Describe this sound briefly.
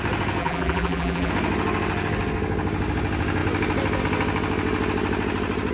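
25 kVA twin-cylinder diesel generator set running steadily at a constant pitch.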